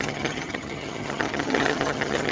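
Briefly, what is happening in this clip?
Electric mountain bike rolling fast over a dirt singletrack: tyres on dirt with the bike rattling and clicking over the rough ground.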